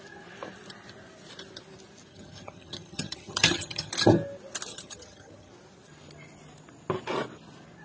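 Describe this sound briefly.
Metal kebab skewers clinking and clanking against a steel tray and a steel charcoal grill, in irregular clusters of sharp metallic knocks. One clank near the three-quarter mark is the loudest.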